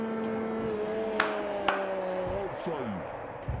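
A man's voice holding one long steady note, stepping up slightly about a second in, then sliding down in pitch about three seconds in. Two sharp clicks, like claps, fall in the middle of it.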